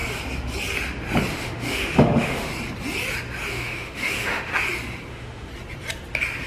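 Plastic squeegee rubbing over perforated vinyl window film on glass, in repeated scraping strokes as the film is pressed down. Two brief knocks come about one and two seconds in.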